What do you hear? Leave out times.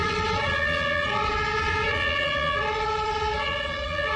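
German fire engine's two-tone Martinshorn siren alternating evenly between two notes. It fades steadily as the vehicles drive away.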